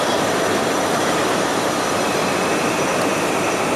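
Steady background noise of a busy railway station concourse: the even rumble of trains and machinery under the station roof mixed with crowd movement. A faint high steady whine comes in about halfway through.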